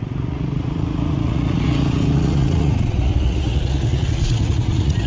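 Suzuki Raider 150 motorcycle engine running, growing louder over the first two seconds; its pitch drops sharply about three seconds in and it carries on at a lower, pulsing note.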